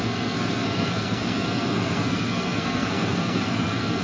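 Farm tractor's diesel engine running steadily under way, heard from inside the cab as an even drone.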